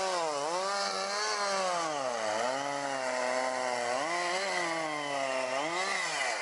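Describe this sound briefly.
Two-stroke chainsaw cutting into a large tree trunk, its engine pitch rising and falling continually as it works through the wood.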